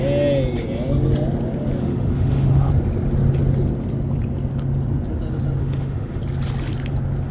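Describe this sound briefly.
A boat's outboard motor idling, a steady low hum that pulses slightly.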